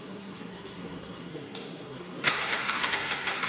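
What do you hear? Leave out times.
Polaris Ranger XP 700 twin-cylinder engine cranking on its electric starter with a fast, even pulsing. It does not catch.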